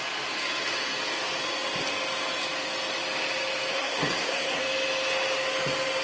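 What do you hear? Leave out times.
Rowenta Explorer Serie 20 robot vacuum cleaner running: a steady motor whir with a fixed whine.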